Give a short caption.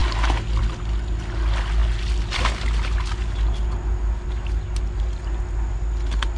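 Water sloshing, with scattered short splashes or clicks over a steady low rumble.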